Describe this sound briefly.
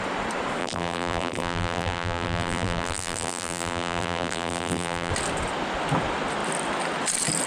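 Steady rush of river water and wind around a small boat.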